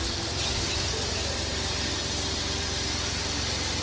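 A car engine idling steadily, a low even hum with a fine rapid pulse.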